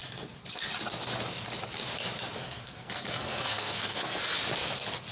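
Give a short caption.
Backpack fabric rustling and shuffling as bags are handled and clipped together.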